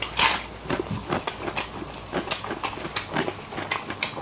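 Chewing braised beef rib meat, with wet smacks and clicks of the mouth several times a second and a brief louder breathy sound about half a second in.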